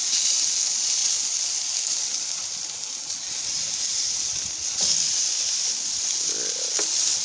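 Food sizzling on a gas grill: a steady hiss, with two clicks about five and seven seconds in.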